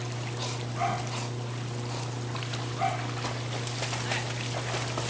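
A dog gives two short, high whines or yips, about a second and three seconds in, over a steady low hum and the light splashing of dogs swimming.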